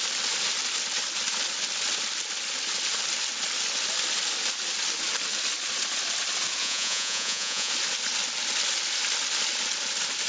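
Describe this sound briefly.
Small waterfall sheeting down a sandstone rock face into a shallow pool.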